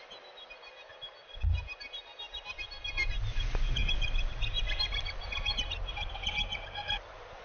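Film sound-design cue: several high, chirping tones at steady pitches swell from faint to loud over a low rumble, with a deep thump about a second in. It all cuts off just before the end.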